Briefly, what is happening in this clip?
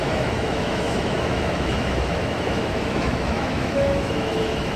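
New York City subway train standing at a platform with its doors open, a steady hum.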